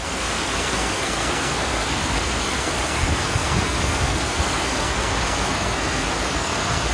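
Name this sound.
waterfall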